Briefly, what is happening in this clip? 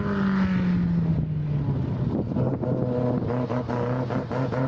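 Renault rally car's engine pulling hard on a gravel stage, its pitch climbing and dropping at each gear change.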